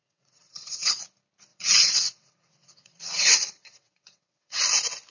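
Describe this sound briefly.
Paper cupcake liner being torn and peeled away from a set dark chocolate cup: four short rips.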